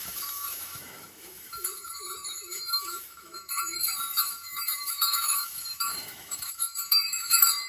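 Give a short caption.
A bull pawing and goring loose soil with hooves and horns: repeated scrapes and soft thuds of earth, with a jingling, bell-like ringing that comes and goes as it moves its head.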